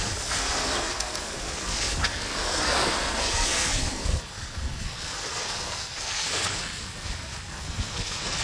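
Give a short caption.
Strong wind buffeting the microphone with a low rumble, over waves washing on the shore.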